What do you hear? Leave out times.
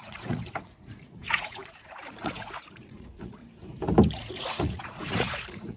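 Small rowboat being rowed with oars.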